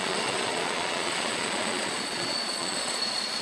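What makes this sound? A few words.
freight train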